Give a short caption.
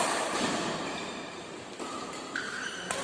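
Badminton rackets striking a shuttlecock during a doubles rally: several sharp hits, each fading away with echo in a large indoor hall.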